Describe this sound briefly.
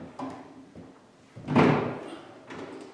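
Sharp metal clanks and knocks, about six spaced irregularly.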